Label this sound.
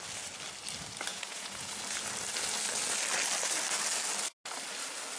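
mountain bike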